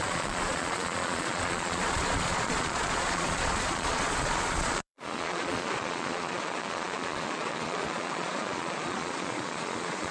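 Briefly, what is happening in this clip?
Mountain stream running over rocks.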